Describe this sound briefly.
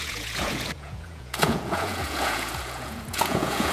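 Swimmers jumping off a dock into a pond.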